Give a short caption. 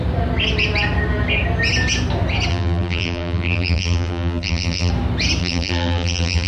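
Young red-vented bulbul giving short high chirps, repeated in quick runs, begging to be fed from the hand. A steady low hum runs underneath.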